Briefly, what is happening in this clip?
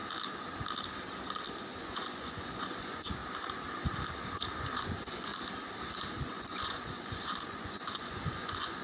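Dry raw long-grain rice crunching and crackling in dense, irregular clicks.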